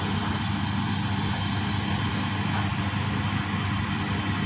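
Heavy diesel machinery of a hydraulic drilling rig running steadily: a constant, loud, low engine drone with machinery noise over it.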